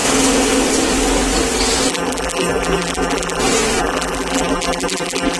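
A steady low hum with hiss: room tone.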